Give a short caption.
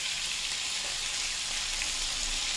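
Food frying in hot oil in a pan, a steady sizzle throughout.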